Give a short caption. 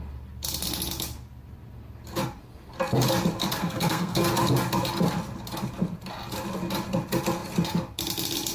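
Bicycle chain drive on a hand-cranked expanding-chainring model clicking and rattling rapidly as the crank turns, in several spells with short pauses between them.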